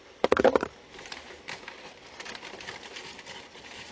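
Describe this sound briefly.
Paper fast-food bag crinkling and rustling as fries are shaken out of it onto a paper plate, with several sharp knocks and taps on the counter.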